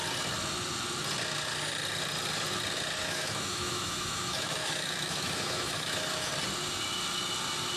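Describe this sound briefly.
Homemade camshaft grinder: an electric motor drives an abrasive wheel that grinds a steel camshaft lobe, throwing sparks, while the camshaft is turned by hand. The grinding is steady.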